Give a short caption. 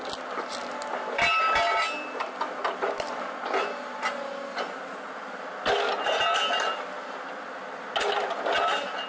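Excavator engine running steadily while its hydraulic wood-splitter attachment clanks and knocks against metal and the sawn wood rounds it works on, with sharp clanks and cracks coming irregularly and many times over.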